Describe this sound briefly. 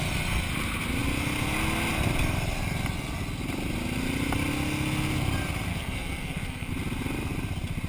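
Quad bike (ATV) engine revving up and down as it rides a rough dirt trail, its pitch rising and falling again and again, with wind noise on the microphone and a few sharp knocks from the bumps.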